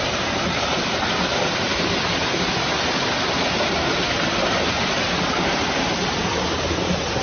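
Small waterfall spilling into a rock pool: a steady rushing, splashing hiss of falling water.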